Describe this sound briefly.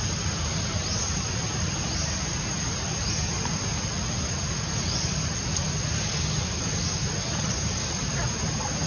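Insects making a steady high-pitched drone.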